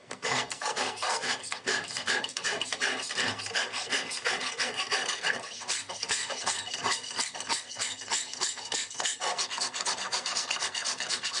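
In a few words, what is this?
metal file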